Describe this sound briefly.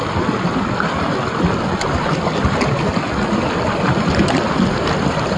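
Shallow mountain stream rushing and splashing over rocks, a steady dense wash of water noise.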